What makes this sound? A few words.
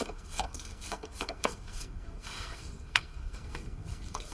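hand tools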